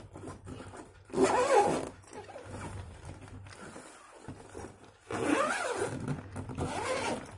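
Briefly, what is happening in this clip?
A new hard-shell trolley suitcase being handled and opened: clicks at its combination lock and zipper pulls, the zip scraping open, and the shell and fabric lining scraping and rustling.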